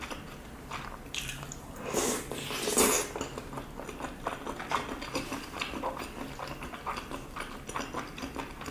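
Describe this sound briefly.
Close-up eating sounds: a person biting and chewing a soft, mushy rice ball and spicy stir-fried gopchang, with a constant patter of small wet, sticky mouth clicks.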